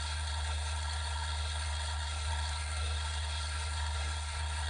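Conner CP30251 hard drive spinning steadily at its 4542 RPM operating speed, idling with no seek clicks: a steady hum under a high whine.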